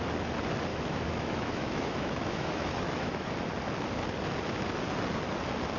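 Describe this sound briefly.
Single-engine light aircraft's propeller engine running steadily at full power through the take-off and climb-out, buried in heavy wind rush on the outside-mounted microphone.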